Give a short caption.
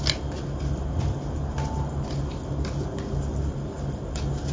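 Deck of tarot cards being shuffled by hand: soft, scattered clicks and slides of the cards, faint throughout.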